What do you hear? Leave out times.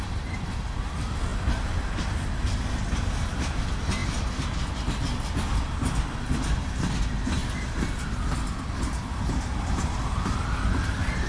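Freight train cars (covered hoppers and boxcars) rolling past on the rails, a steady low rumble.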